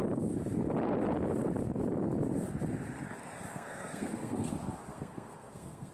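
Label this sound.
wind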